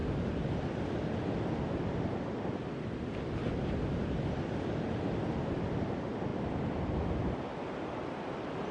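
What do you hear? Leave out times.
Ocean surf breaking and washing up a sandy beach, a continuous loud rush, with gusts of wind buffeting the microphone.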